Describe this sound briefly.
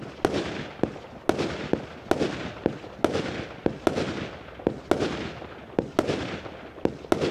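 A multi-shot fireworks cake (battery) firing its tubes one after another.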